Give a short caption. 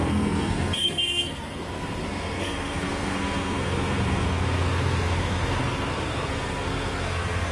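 Heavy diesel dump truck engines running steadily.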